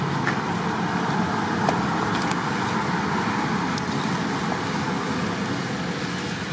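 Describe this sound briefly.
Road traffic noise.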